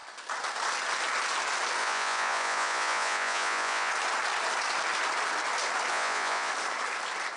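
Audience applause after the final chord of a choir piece, breaking out after about half a second of silence and holding steady.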